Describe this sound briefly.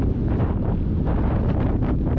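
Wind buffeting a camera microphone on a moving bicycle: a steady low rumble broken by frequent fluttering gusts.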